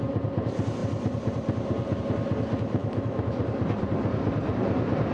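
Tosaden Kotsu 700-series streetcar running, heard from on board: a steady rumble of motors and wheels on the track with a constant hum. A hiss joins about a second in.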